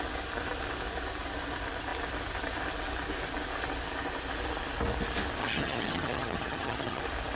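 Crab ramen broth at a rolling boil in a thin yellow aluminum pot, a steady bubbling patter. A couple of faint knocks come about halfway through.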